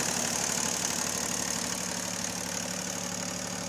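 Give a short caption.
Bombardier MPV-20's three-cylinder diesel engine idling steadily and nicely with its hood off.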